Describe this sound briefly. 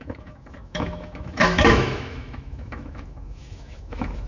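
Pneumatic impact wrench hammering in several short bursts, loosening the bolts behind the front brake caliper.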